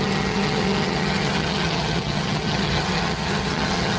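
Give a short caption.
Small aircraft's engine droning at a steady pitch in level flight, with wind rushing past the microphone.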